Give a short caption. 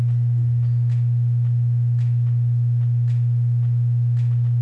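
A steady low-pitched hum that holds one constant pitch, with fainter higher overtones and faint evenly spaced ticks. No engine, crash or crowd sound stands out over it.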